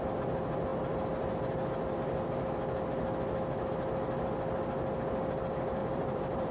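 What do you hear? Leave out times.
MLW-built CP 1550-class diesel-electric locomotive, an Alco 251 diesel engine, idling steadily while standing at the platform. A constant tone runs through the engine sound with no change in speed.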